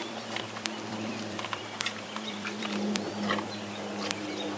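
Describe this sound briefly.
A horse stepping up on gravel and nosing into a plastic bucket.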